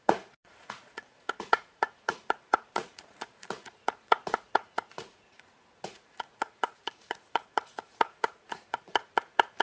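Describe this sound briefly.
Cleaver chopping roasted red chillies on a wooden chopping board.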